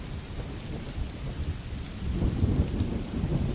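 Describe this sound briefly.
Steady rain falling.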